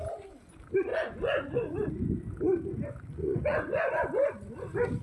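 A dog giving a rapid run of short, high yips and whines, several a second, over the low rumble of bicycle tyres on a dirt road.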